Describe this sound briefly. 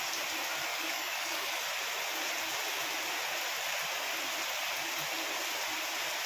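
Heavy tropical rain pouring steadily onto broad banana leaves and dense foliage: a constant, even hiss of downpour.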